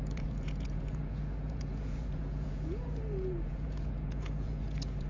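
Steady low mechanical rumble with a constant hum, and a brief faint rising-then-falling tone about three seconds in.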